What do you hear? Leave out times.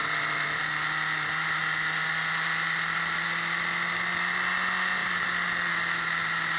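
Motorcycle engine running at steady speed.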